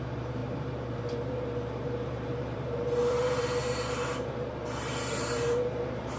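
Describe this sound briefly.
Grinder running with a steady whine.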